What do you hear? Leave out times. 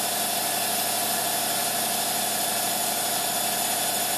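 Samsung front-loading washing machine running a 1000 RPM rinse cycle without anti-vibration pads under it: a steady mechanical hum with a whine.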